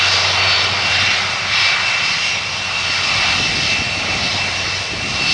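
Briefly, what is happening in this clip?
Four Rolls-Royce RB211 turbofans of a Boeing 747-400 running as the airliner rolls out along the runway after landing. A steady high engine whine sits over a broad jet roar.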